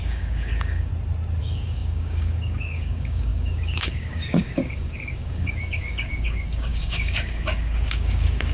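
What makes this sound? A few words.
bird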